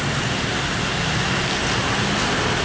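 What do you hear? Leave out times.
Steady street traffic, a continuous low rumble of passing vehicles.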